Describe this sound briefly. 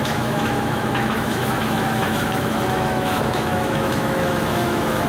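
A fire engine's engine running steadily, a constant hum under a hiss of spraying water.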